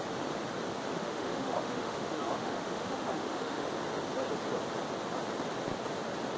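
A steady rushing hiss throughout, with faint voices now and then in the background.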